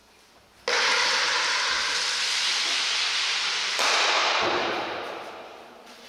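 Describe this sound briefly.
An ice stock sliding across the playing surface.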